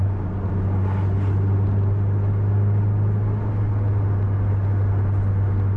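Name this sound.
bus engine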